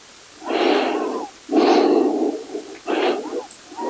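A woman breathing deeply and audibly close to the microphone: three long, airy breaths with short pauses between them, the middle one loudest.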